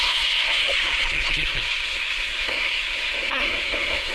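Sausages sizzling in a hot frying pan, a steady hiss of fat just after they were tipped in. A single light knock about three and a half seconds in.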